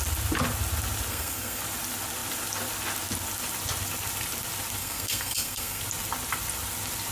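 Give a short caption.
Kakiage tempura of potato, carrot and spinach deep-frying in a pot of oil.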